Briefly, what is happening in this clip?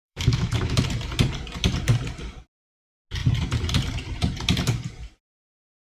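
Typing on a computer keyboard: three runs of rapid keystrokes separated by short silent pauses.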